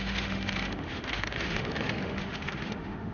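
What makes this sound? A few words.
plastic packaging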